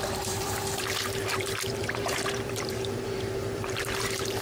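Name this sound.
water splashing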